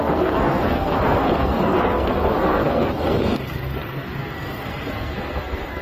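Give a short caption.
Wind buffeting the microphone over steady road and traffic noise from travelling along a city street.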